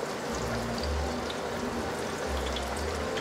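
Hot oil sizzling and bubbling steadily in a stainless steel pot as panko-breaded fish nuggets deep-fry, with faint scattered crackles.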